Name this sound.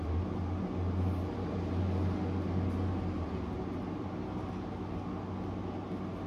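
room hum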